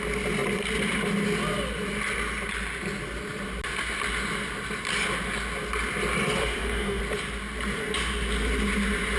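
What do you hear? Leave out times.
Ice hockey play picked up from the goal: skate blades scraping and carving the ice, sticks and pucks clacking, and players calling out.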